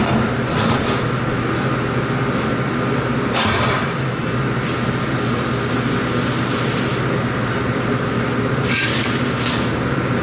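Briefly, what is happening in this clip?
Steady low machine hum.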